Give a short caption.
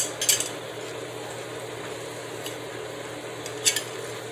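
A metal fork clinking against a ceramic plate.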